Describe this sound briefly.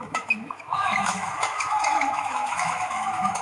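Badminton rally: sharp, irregularly spaced racket strikes on the shuttlecock.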